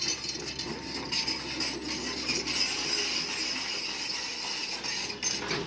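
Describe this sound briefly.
Crawler excavator's diesel engine running steadily, with frequent metallic clanks and rattles.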